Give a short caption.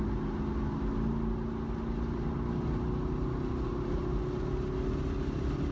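Chevrolet Camaro SS's 6.2-litre V8 at full throttle, heard from inside the cabin over wind and road noise.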